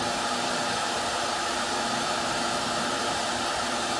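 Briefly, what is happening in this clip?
Wet/dry shop vacuum running steadily, a hissing whine with a few fixed tones, drawing dust through a hose from an electric orbital sander.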